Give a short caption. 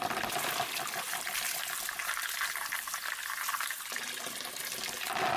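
Water running from a pipe into a basin of muddy water while freshwater mussels are rubbed and splashed by hand, with a few louder splashes along the way.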